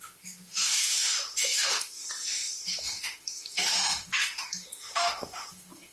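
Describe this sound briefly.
A metal spoon scoops thick chili con carne from a frying pan and spreads it onto a sausage in a bun. It makes wet, squelching scrapes in several short bursts.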